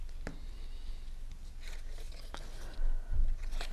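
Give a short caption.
Cardstock paper being handled, rubbed and pressed together by hand.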